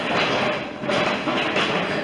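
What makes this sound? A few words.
footsteps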